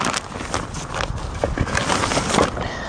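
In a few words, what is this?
plastic bag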